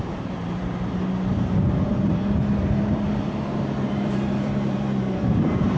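Saab 340A twin turboprop engines and propellers droning steadily as the airliner flares and touches down, a low hum with a second, deeper tone joining about halfway. Near the end the hum cuts off and a rougher rushing noise takes over.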